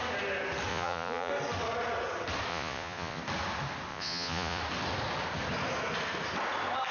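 A basketball bouncing on a wooden gym floor during play, with players' voices calling out. A few short high squeaks come in the second half.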